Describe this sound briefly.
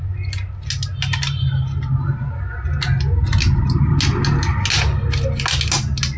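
Small sharp clicks and taps of plastic and metal as a laptop's hard disk in its metal bracket is worked loose from the opened chassis.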